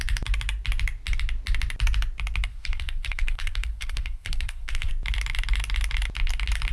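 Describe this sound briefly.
Fast, continuous typing on an Akko ACR Pro 75 gasket-mount keyboard with an aluminium plate and lubed Akko CS Jelly Black linear switches.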